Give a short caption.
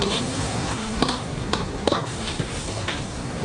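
Stir-frying in a steel wok over a gas flame: food sizzles steadily while a metal ladle scrapes and stirs in the pan, with scattered sharp clacks of the ladle striking the wok.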